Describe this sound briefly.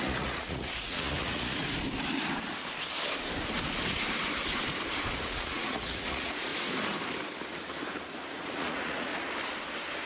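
Wind buffeting the camera microphone over a continuous hiss and scrape of riding down packed snow.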